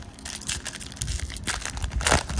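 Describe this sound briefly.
Foil wrapper of a Topps baseball card pack crinkling and tearing as it is ripped open by hand: a run of sharp crackles.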